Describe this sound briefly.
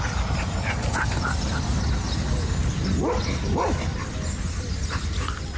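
Dogs playing and chasing each other on grass, with short dog yips and barks.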